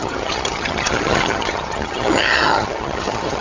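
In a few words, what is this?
splashing water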